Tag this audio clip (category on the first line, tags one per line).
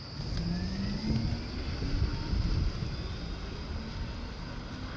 Soundscapes > Urban
recording
Tampere
tram